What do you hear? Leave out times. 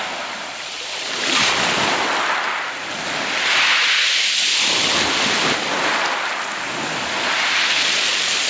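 Small waves washing up a steep pebble beach and draining back through the pebbles.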